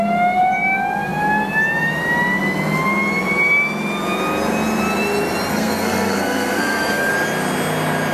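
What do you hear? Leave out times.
ProForm Endurance treadmill's drive motor and belt speeding up.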